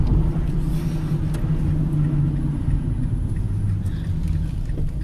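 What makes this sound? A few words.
car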